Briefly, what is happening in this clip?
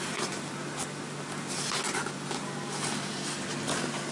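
Pages of a thick book being turned and handled: short paper rustles and soft flaps.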